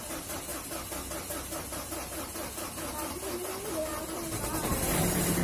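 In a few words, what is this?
car engine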